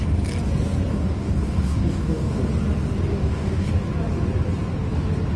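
Indistinct murmur of people's voices over a steady low rumble.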